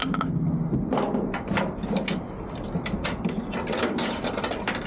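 Ginger being pounded in a small metal mortar with a pestle: a run of irregular knocks and clinks over a steady low hum.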